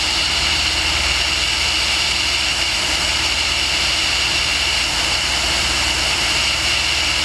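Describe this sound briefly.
Steady, unchanging motor and propeller noise from the aircraft carrying the camera, with a high whine and a low rumble of wind on the microphone.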